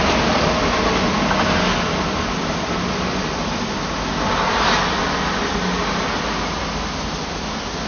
環南路二段1號, Pingzhen Dist., Taoyuan City - Next to the rails
Next to the rails, Cicada cry, Traffic sound, The train runs through
Zoom H2n MS+XY
Taoyuan City, Taiwan, 28 July, 08:34